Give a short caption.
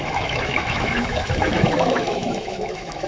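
Scuba diver's breathing heard underwater.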